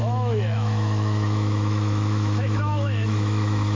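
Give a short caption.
Chevrolet Corvette C8 Z06's 5.5-litre flat-plane-crank V8 cold-starting, heard from behind its quad exhaust tips.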